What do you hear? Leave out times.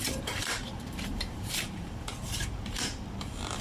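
Tarot cards being handled and laid down by hand: faint scattered snaps and taps of card on card.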